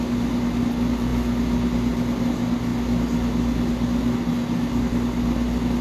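A steady low hum over a faint even hiss, with no change in pitch or level and no distinct events.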